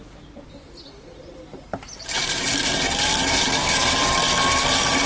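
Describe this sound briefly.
A few light clicks.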